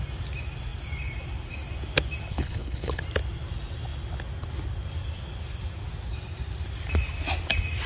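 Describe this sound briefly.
Steady high-pitched drone of insects, over a low constant rumble.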